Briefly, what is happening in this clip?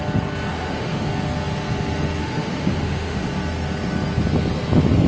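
Diesel engine of the inland tanker motor ship Piz Bever running steadily as it passes close by, a drone with several steady tones that grows louder.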